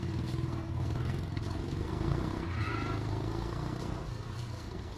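A small motorbike engine running close by, steady for a few seconds and fading out about four and a half seconds in.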